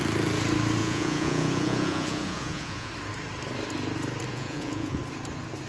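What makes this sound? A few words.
car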